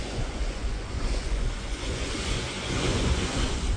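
Wind buffeting the microphone over the rush of sea water below a moving cruise ship; the hiss of the water swells a couple of seconds in.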